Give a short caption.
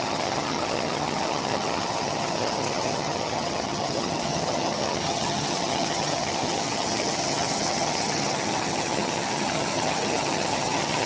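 Mountain river water pouring through a dam spillway and rushing over rocky rapids: a steady, unbroken rush of white water.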